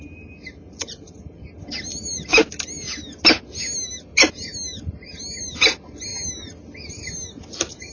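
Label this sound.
falcon chick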